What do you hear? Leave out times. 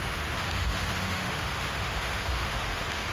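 Pond spray fountain: water jetting up and falling back onto the pond surface in a steady splashing hiss, like rain, with a low rumble underneath.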